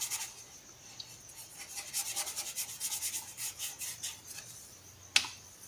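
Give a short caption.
Colored pencil scratching on paper in quick back-and-forth shading strokes, in two spells.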